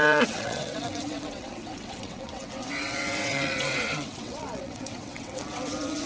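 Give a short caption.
Cattle mooing.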